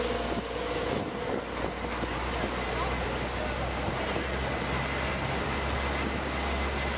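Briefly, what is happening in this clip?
Downtown street traffic: vehicles running and passing over a steady low rumble, with a thin steady whine and background voices.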